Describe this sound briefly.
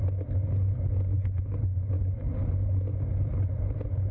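Steady, loud low drone of wind and road vibration at a seat-post-mounted GoPro Hero 2 as the bicycle rolls along, with a few light knocks scattered through it.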